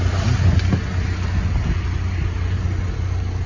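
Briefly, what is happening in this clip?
Ford Maverick engine idling, heard from inside the cabin as a steady low hum, with a few light clicks from the phone being handled.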